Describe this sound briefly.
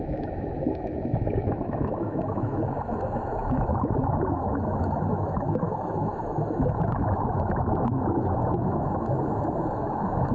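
Muffled underwater sound heard through a camera's waterproof housing: a steady low rush of water with faint clicks.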